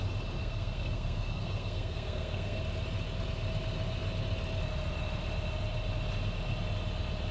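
Sailboat's inboard engine running steadily under way, a low drone with a thin steady whine above it.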